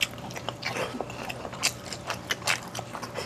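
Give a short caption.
Close-miked chewing and lip-smacking of a person eating soft stewed beef, potatoes and rice by hand: a dense, irregular run of wet mouth clicks and smacks.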